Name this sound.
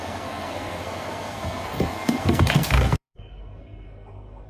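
room noise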